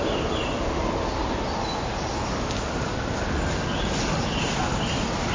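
Steady outdoor background noise, heaviest in the low range, with faint short bird chirps now and then.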